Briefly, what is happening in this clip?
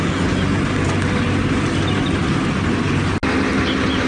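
Steady low hum over outdoor background noise, with a few faint bird chirps.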